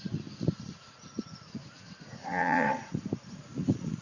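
A Brahman heifer moos once, a short call a little over half a second long about two and a half seconds in. Scattered low thumps come before and after it.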